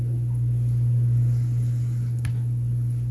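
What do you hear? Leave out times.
A spoon and dishes clinking a few times.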